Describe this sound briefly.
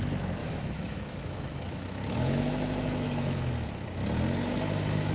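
Off-road 4x4 engine revving hard in repeated surges, its pitch rising and falling again and again as it works under load on a steep climb, with a high whine that rises and falls with the revs.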